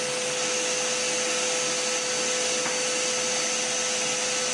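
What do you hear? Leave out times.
Vacuum cleaner running steadily with its hose drawing long hair into the nozzle: a constant motor whine over a rush of air, the whine creeping slightly higher in pitch.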